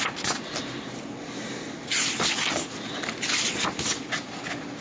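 Pages of a paperback book being turned by hand: short dry paper rustles and flicks, with the longest run of rustling a little past one and a half seconds in.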